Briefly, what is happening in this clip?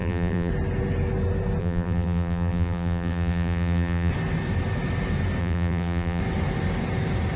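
Helicopter cabin noise in flight: a steady, loud low drone from the rotor and turbine engine, with a few faint steady whining tones above it.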